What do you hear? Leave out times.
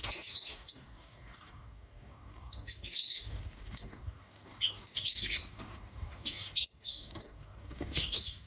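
African lovebirds (Agapornis) chirping: many short, high-pitched chirps in quick irregular clusters.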